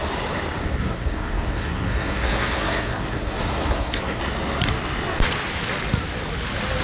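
Steady wash of small sea waves lapping at the shoreline, with wind on the microphone. Two sharp clicks come about five seconds in, the second louder.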